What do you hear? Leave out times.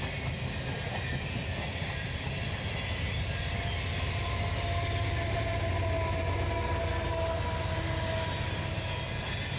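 Empty covered hopper cars of a CP Rail grain train rolling steadily past.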